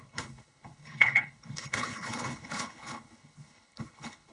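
Charmoula marinade being stirred in a stainless steel bowl, with irregular clicks and scrapes against the metal as the freshly added salt is mixed in.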